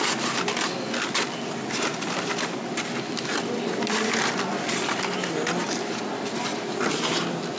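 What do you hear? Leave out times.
Hot Wheels die-cast cars in blister-card packs being handled and flipped through on a display rack: irregular clicks, taps and crackles of card and plastic.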